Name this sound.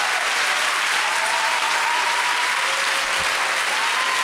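applause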